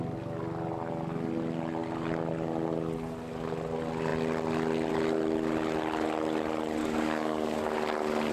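Helicopter flying low overhead: a steady drone of rotor and engine with an even pitched hum, growing a little louder about halfway through.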